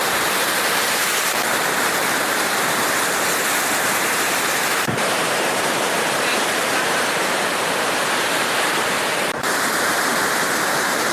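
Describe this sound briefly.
Surf breaking on a sandy shore, a steady rushing noise that changes abruptly in level and tone several times.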